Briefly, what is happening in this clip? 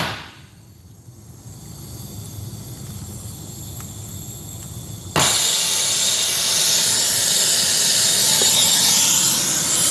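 Hand-held brazing torch being lit: two sharp clicks, a faint hiss rising.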